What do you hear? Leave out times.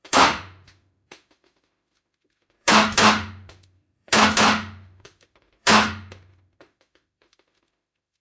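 Sig Sauer P238 .380 ACP pistol firing about a dozen shots, each a sharp crack with a short ring.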